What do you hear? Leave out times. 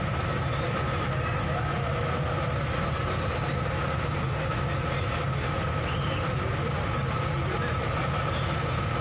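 Ferry engine running with a steady low drone and a constant high whine above it.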